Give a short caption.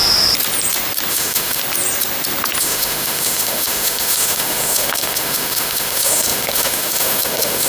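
Knife whittling points onto the split tines of a fresh-wood frog gig: dozens of short, irregular slicing cuts and scrapes, the wood coming off easily.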